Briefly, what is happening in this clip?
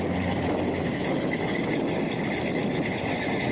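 1970 Pontiac GTO's 400 cubic-inch (6.6-litre) V8 with Edelbrock intake and carburettor, running steadily through its Flowmaster exhaust, heard close to the tailpipes.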